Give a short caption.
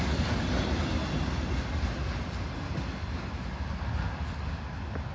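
A long freight train's cars rolling past, steel wheels clattering over the rails.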